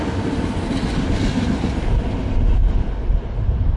Electric train 01
Electric train leaves train station.